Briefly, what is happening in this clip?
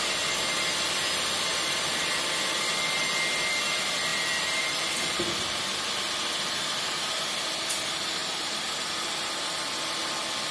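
Water-cooled grinding tool on an old milling-machine head working the edge of a rotating granite disc: a steady grinding hiss over the machine's running hum.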